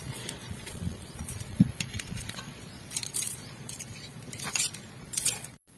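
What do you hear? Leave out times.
Metal spatula clinking and scraping against a kadai and a steel plate while fried whole brinjals are lifted out of the oil. The clinks are sharp and irregular.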